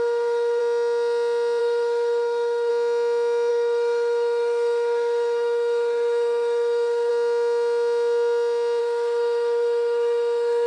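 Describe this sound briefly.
Sentry 10V outdoor warning siren sounding its steady alert signal: one loud, unwavering tone with a rich stack of overtones and slight swells in loudness.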